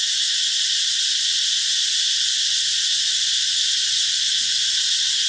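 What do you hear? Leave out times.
Cicada chorus: many cicadas buzzing together in one dense, steady, high-pitched drone that holds at the same level throughout.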